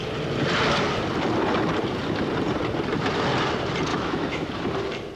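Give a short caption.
London Underground electric train running on the track, a steady rushing rumble.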